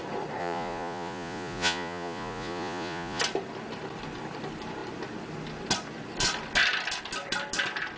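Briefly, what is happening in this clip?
Popcorn popping in an electric popcorn popper with a clear dome.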